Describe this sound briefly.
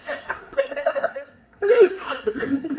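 People laughing hard.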